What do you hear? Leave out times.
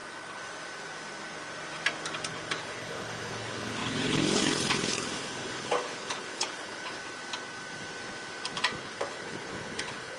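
Scattered metal clicks and clinks of hand tools and parts at a generator engine's oil pressure switch, over a steady high tone.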